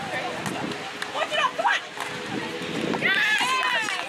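Women's voices calling out on a beach volleyball court, with a few sharp hits of the ball; about three seconds in, several high voices shout loudly together as the point ends.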